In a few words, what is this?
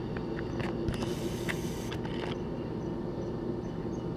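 ambient noise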